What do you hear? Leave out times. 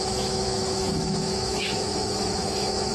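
Steady high-pitched insect chirring over a faint steady hum.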